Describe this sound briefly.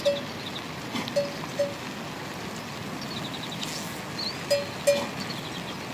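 Livestock bells clanking now and then, in short rings that often come in pairs, over a steady hiss.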